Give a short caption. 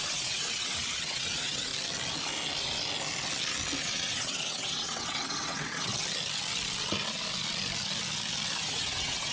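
Pressure washer spraying steadily with a loud hiss.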